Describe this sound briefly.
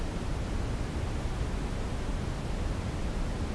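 Steady brown noise: an even, unchanging rushing hiss weighted toward the low end.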